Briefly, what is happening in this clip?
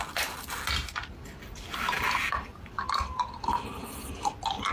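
Hard clear ice cubes being bitten and crunched between the teeth, in bursts of rapid sharp cracks separated by brief pauses.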